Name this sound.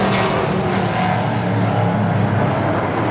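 race car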